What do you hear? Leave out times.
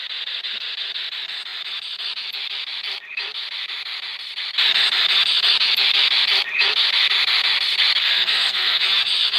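Radio static from a ghost-hunting spirit box sweeping through stations.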